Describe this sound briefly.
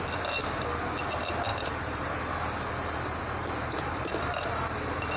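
Steel bolts clinking against one another and against a bus AC compressor's cylinder head as they are handled and dropped into the bolt holes, in scattered clusters of small metallic clicks over a steady low hum.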